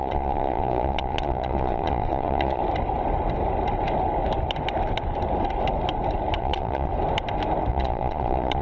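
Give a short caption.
Muffled, steady wind and rolling noise from a bicycle ride, picked up by a GoPro camera mounted on the moving bike, with many small clicks and rattles throughout.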